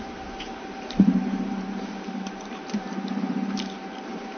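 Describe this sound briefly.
A person chewing a mouthful of rice and food.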